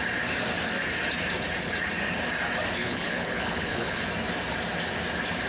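Steady trickle and rush of water circulating in a home reef aquarium, with a faint constant low hum underneath.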